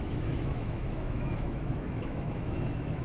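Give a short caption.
Steady road and traffic noise from a car driving along a city street.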